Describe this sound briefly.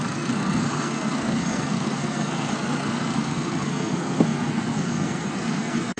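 Small gasoline engine of a portable hydraulic rescue-tool power unit running steadily, powering the extrication tools.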